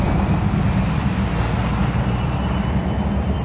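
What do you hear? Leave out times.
2024 Toyota Tacoma i-Force Max's 2.4-litre turbocharged four-cylinder hybrid engine and tyres on a dirt track as the truck drives past.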